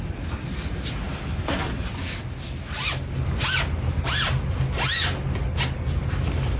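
Zipper of a comforter cover being pulled open in several quick strokes, about four short rising-and-falling zips in quick succession, with fabric rustling.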